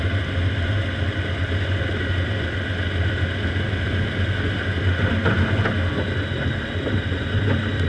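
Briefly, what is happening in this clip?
Car driving on an icy, snow-covered road: steady engine and tyre rumble with a faint whine above it.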